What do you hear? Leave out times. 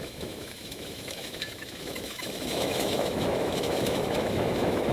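Mountain bike ridden downhill on a dry, leaf-covered dirt trail: tyres rolling through the leaves and the bike rattling over bumps, with wind rushing on the microphone.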